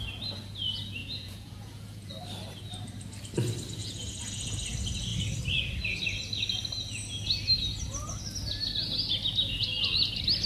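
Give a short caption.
Many birds chirping and calling at once in a busy, continuous chorus of short high chirps and warbles. A steady low hum lies underneath, with a few dull thumps.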